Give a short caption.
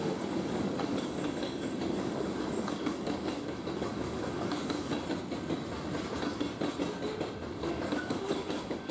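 Freight train cars, including tank cars, covered hoppers and center-beam flatcars, rolling steadily past at a grade crossing. Their steel wheels make a continuous rumble with clickety-clack clatter, even in loudness throughout.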